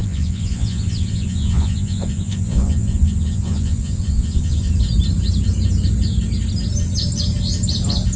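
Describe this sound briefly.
Outdoor ambience: a steady low rumble of wind on the microphone.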